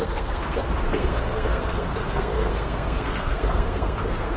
Ein Tag an meinem Fenster - 2020-03-26